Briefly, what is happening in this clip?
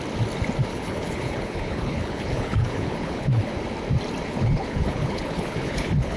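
Wide mountain river running fast over stones at its bank: a steady rush of water, broken by frequent short low thumps.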